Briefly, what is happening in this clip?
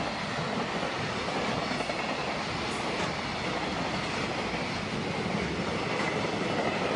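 Container freight train passing close by, its wagons and wheels running on the rails.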